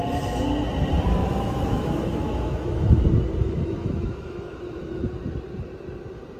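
JR West 225 series electric train pulling out and accelerating past the platform, its motors whining upward in pitch over a rumble of wheels, with a few heavy wheel thumps about three seconds in. The sound fades as the last car passes and the train draws away.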